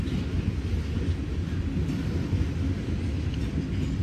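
BNSF freight train of tank cars rolling past: a steady low rumble of the cars on the rails, with a few faint clicks.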